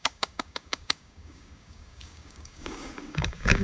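Camera handling noise: a quick run of about seven sharp clicks in the first second, then rustling and a low bump near the end as the camera is turned around.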